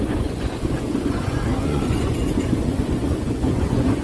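Steady low rumble of a moving passenger train, heard from on board a coach.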